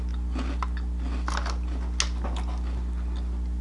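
A cheese-flavoured Cheetos snack being chewed: a run of small, irregular crunches, the sharpest about two seconds in, over a steady low hum.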